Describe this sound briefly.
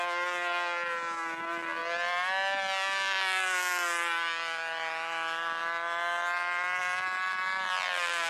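Control-line model aeroplane's two-stroke glow engine running flat out as the plane flies laps, running smoothly.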